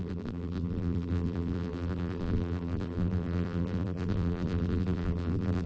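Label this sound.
wind noise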